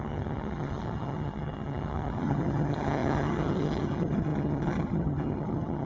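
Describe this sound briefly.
Street traffic along a tram line.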